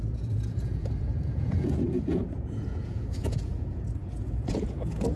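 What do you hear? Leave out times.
Small metal clicks and light scrapes from hand work at a Harley primary drain plug as the plug is taken out, over a low rumble. The clicks are sparse.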